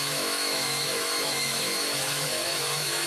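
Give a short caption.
Eastwood Contour SCT, a corded electric surface conditioning tool fitted with an abrasive wheel, running steadily as it strips paint off a car's steel trunk lid: a constant motor whine with a high hiss.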